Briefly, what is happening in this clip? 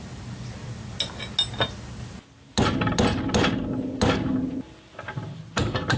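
Hammer striking a metal rod clamped in a bench vise, bending it into an exhaust hanger.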